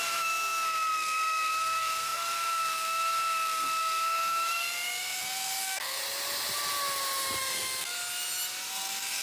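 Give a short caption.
An electric woodworking power tool whining steadily as it cuts wood, its pitch sagging and recovering under load. The sound breaks off abruptly and picks up again several times.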